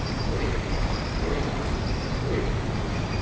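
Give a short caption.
African penguins calling during mating.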